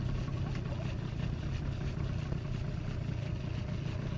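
A boat motor running steadily at low speed: an even, low hum.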